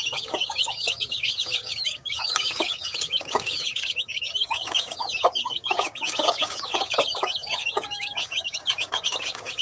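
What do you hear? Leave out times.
A brood of young chicks peeping continuously, many high calls overlapping without a break.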